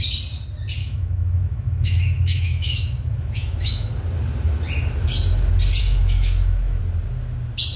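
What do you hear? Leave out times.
Cockatiel calling with many short, high chirps in quick clusters and pauses as it is spoon-fed cereal, over a steady low hum.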